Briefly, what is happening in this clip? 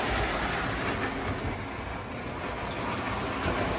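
O gauge model train running round the layout: a steady electric rumble and rattle of the wheels on the track.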